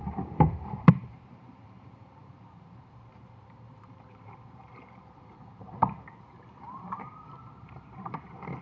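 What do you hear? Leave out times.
Kayak being paddled through calm water, with irregular sharp knocks and splashes from the paddle.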